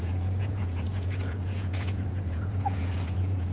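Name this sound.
puppy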